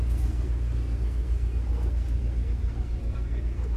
berlin, landwehrkanal, urbanhafen - drone of passing tourist boat
engine of a passing tourist boat creates a deep drone and waves.